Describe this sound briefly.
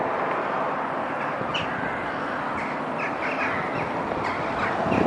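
Steady rush of a stream's running water, with birds chirping in short notes now and then.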